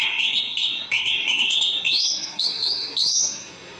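Compressed-air Turkish whistle horn on a truck being tested: a rapid run of about a dozen short whistle notes, each sliding up in pitch, with the last few pitched higher, stopping shortly before the end.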